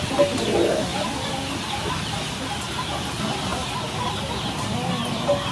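Chickens clucking faintly: a few short clucks over a steady background hiss.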